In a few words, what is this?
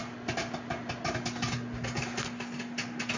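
popcorn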